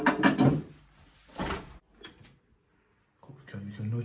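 A wooden apartment door being handled and opened. A creaking, pitched sound at the start is followed by a short rattle about halfway through and a few light clicks.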